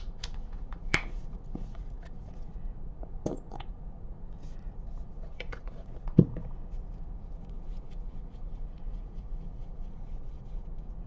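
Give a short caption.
Small clicks and taps of craft work on a tabletop: paper photocopies being shifted and a plastic tube of matte gel medium squeezed and handled.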